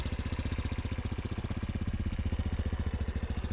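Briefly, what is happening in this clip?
Suzuki Vecstar 150 scooter's single-cylinder four-stroke engine idling steadily.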